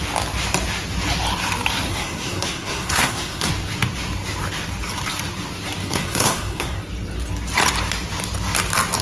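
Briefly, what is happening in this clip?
Knife work while filleting sea bream: scattered sharp taps and knocks of the blade and fish on the cutting board.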